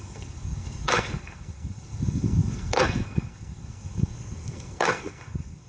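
Metal bar of a homemade wooden salmon ladder clacking down onto the wooden rungs three times, about two seconds apart, as the bar is jumped up rung by rung.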